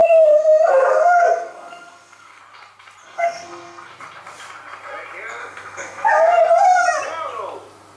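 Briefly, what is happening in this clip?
A dog left alone in the flat howling.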